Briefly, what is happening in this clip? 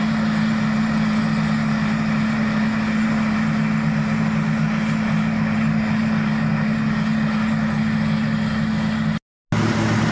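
Caterpillar RM-500 rotary mixer's diesel engine running steadily under load, a constant low drone, with the dense grinding and rattle of its rotor cutting and mixing gravelly road base in the mixing chamber.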